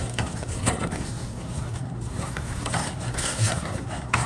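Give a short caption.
A thin plastic zip-lock bag crinkling and paper rustling as a decal sheet is handled and taken out of the bag, with a few sharp clicks and taps.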